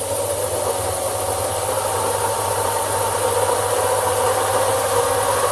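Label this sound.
lathe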